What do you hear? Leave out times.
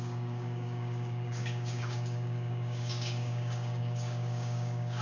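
Motorized display turntable running with a steady low hum that swells slightly and eases off, with a few faint ticks over it.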